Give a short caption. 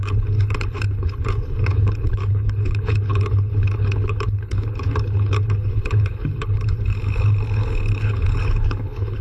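Mountain bike rolling fast over a dirt trail, heard through a camera mounted on the bike: a steady loud rumble of knobby tyre on dirt and wind buffeting the microphone, with constant small rattles and clicks from the bike over bumps.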